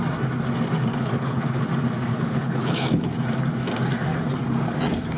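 Engine and drivetrain of a Zaporozhets-based 4x4 off-road build heard from inside its cabin, running steadily in four-wheel drive over a rough dirt track. There are two short knocks, about three and five seconds in.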